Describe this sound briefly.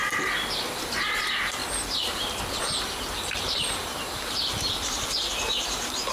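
Short, high animal calls chirping over and over.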